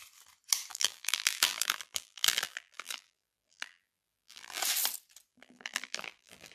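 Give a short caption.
Small plastic zip-lock bags crinkling and crackling as they are handled, pulled open and emptied by hand, in several long stretches with short breaks.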